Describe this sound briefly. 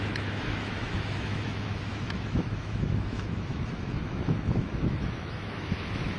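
Wind blowing on the camcorder microphone, mixed with the steady wash of ocean surf.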